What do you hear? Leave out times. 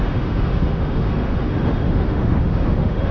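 Motorcycle on the move, heard from the rider's own bike: the engine runs steadily under a heavy rush of wind on the microphone.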